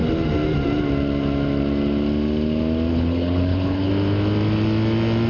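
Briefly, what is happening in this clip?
Fiat 126-based two-cylinder engine of a Matuška F1.26 single-seater racing car, heard from the cockpit and held at high revs.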